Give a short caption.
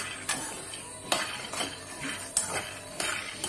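Raw peanuts being dry-roasted and stirred with a metal spatula in a metal kadai.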